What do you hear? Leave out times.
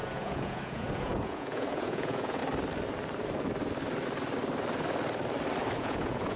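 Airbus H125 helicopter running at close range: a steady high turbine whine that rises slowly, over the beat of the main rotor.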